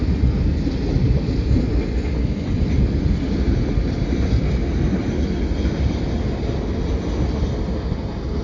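A train running through the station: a steady, low rumble of wheels and running gear.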